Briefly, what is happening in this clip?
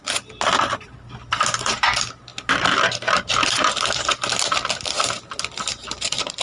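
Gold rings and jewellery handled in a plastic display tray: irregular clicks, taps and light rattles of metal against plastic.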